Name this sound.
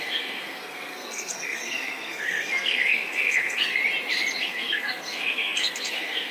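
birds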